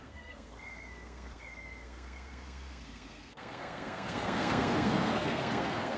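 Sea waves washing in on the beach as the tide comes in: a loud rushing surge that starts abruptly about three seconds in, peaks and eases off, with wind on the microphone. Before it, faint wind rumble and a few thin high chirps.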